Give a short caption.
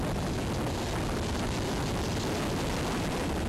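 Freight train cars rolling past at close range, their steel wheels making a steady, very loud rumble on the rails. Tank cars go by first.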